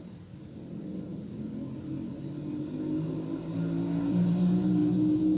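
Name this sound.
mechanical hum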